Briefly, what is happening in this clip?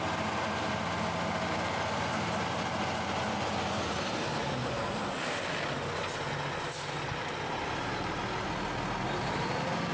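Mack E7 12-litre inline-six turbo diesel of a Mack RD690S mixer truck running as the truck drives slowly, its engine note rising and falling.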